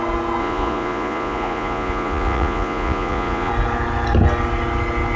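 Steady electrical hum in the recording, made of several even tones, with a single sharp knock about four seconds in.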